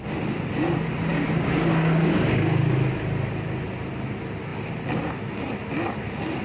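Small electric drill spinning a steel rivet nail while a flat file rasps against it, shaping the rivet into a carburettor jet needle. The motor hum drops in pitch and the filing is loudest about one and a half to two and a half seconds in, as the file bears down on the spinning rivet.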